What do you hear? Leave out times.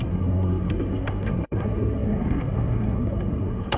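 Inside the cabin of a 1991 Chevrolet Caprice Classic with its 305 V8.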